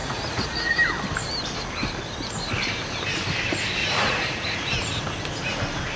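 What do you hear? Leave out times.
Tropical forest ambience.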